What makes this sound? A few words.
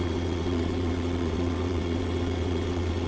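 engine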